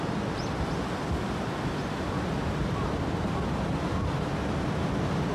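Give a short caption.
Ocean surf breaking and washing up a sandy beach, a steady rushing sound, with wind buffeting the microphone as a low rumble.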